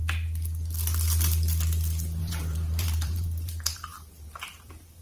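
Foil wrapping around a tortilla wrap crinkling as it is handled, with scattered rustles over the first four seconds, over a steady low hum that drops away about four seconds in.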